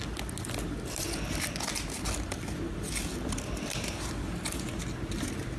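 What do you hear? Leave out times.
Folded origami paper rustling and crinkling as hands handle it and press its flaps, in faint, irregular short crisp crinkles.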